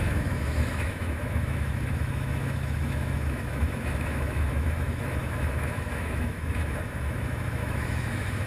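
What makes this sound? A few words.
motorcycle engine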